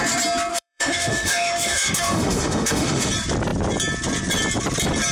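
Continuous metallic jangling and clanking from bells and a bucket tied to a saddled colt as it moves, with a few ringing tones held through the din. The sound cuts out for a split second about a second in.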